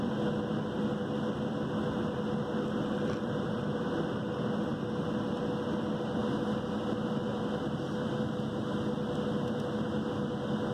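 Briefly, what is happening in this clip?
Cabin noise of a Boeing 737-700 descending on approach, heard from a window seat over the wing: the CFM56-7B engines and the airflow make a steady, even noise with a constant hum and a steady tone through it.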